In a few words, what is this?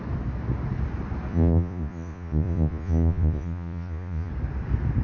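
traffic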